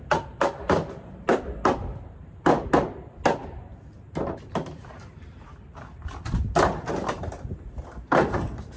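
Hard plastic shelving parts knocked and clattered together during assembly: a dozen or so sharp, irregular knocks.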